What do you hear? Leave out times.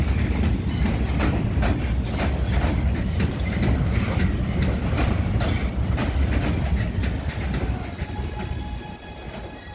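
A ten-car Kawasaki R211 subway train running through an elevated station without stopping.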